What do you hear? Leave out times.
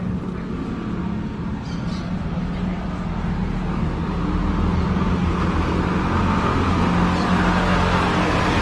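Street traffic: motorcycle engines running and passing on a cobblestone street, with people's voices in the background.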